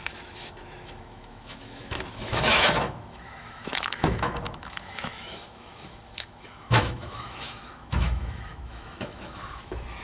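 A steel floor patch panel being handled and fitted: sheet metal rubbing and scraping, with a few sharp knocks and bumps spread through, the loudest about two-thirds of the way in.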